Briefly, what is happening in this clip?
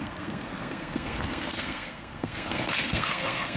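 Handling noise from a large paper-cased aerial firework shell being lifted and turned over on cardboard: rustling and scraping of paper and card.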